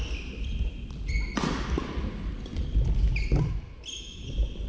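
Badminton doubles rally: three sharp racket strikes on the shuttlecock, about two seconds apart, with shoe squeaks on the court floor in between, over the steady low rumble of the sports hall.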